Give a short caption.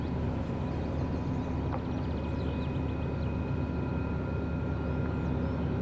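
2TE10M diesel locomotive's 10D100 two-stroke opposed-piston diesel engines running under power. The steady low drone carries a whine on top, and it grows steadily louder as the locomotive approaches.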